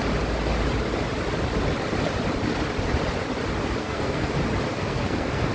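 Steady rain falling, an even hiss with no thunderclap.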